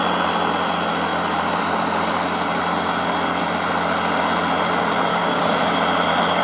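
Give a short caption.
Fendt 936 Vario tractor's diesel engine running steadily under load as it pulls an eight-furrow reversible plough through the soil, growing a little louder as it comes closer.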